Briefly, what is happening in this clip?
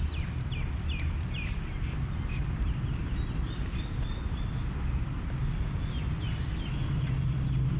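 Birds chirping in short repeated calls over a steady low rumble of distant traffic.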